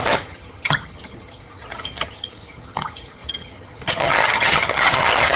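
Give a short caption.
Ice cubes clinking and clattering as a hand takes them from a plastic ice bin and drops them into a tub of water: a few separate clinks.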